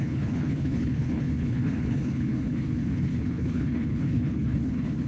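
Kramer 690 race motorcycle's single-cylinder engine idling steadily, loud and close.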